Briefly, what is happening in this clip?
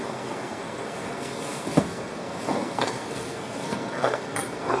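Kitchen handling noises over a steady background hiss.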